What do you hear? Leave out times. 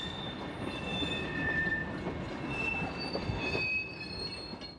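Burlington Northern diesel freight train rolling past close by, with a steady rumble of wheels and cars and high-pitched wheel flange squeals coming and going on the curve.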